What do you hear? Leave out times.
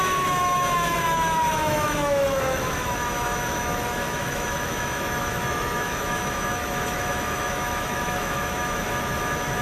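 Acer 1440V variable-speed lathe's spindle drive running at about 2,280 rpm with a steady whine of several tones.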